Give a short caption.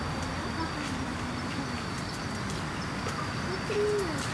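Woodland background with a steady high insect trill and a few faint, short bird chirps. Several low calls rise and fall in pitch.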